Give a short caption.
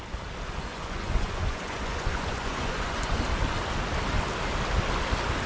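Fast, shallow river rapids rushing over rocks: a steady dense roar of water, with wind buffeting the microphone.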